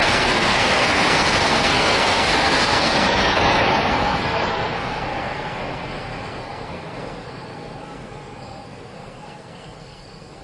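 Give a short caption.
Taiwan High Speed Rail 700T electric high-speed train passing at speed on a viaduct.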